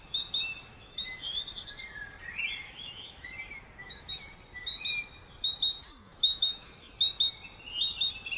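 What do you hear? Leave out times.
Several songbirds singing at once: overlapping runs of short, high-pitched repeated chirps and quick trills, over a faint steady background hiss.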